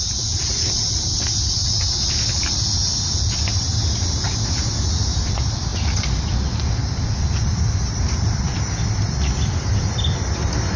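Steady high-pitched insect chorus, with a low rumble beneath it and light irregular clicks of footsteps on the trail.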